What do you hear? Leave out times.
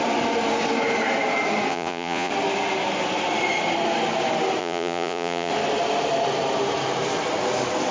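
JR East 209 series 1000-subseries electric train slowing into a station. Its motor whine falls steadily in pitch.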